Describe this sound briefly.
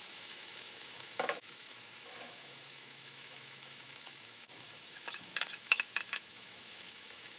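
Marinated chicken chunks sizzling loudly on an oiled Blackstone flat-top griddle.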